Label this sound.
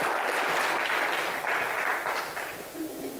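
applause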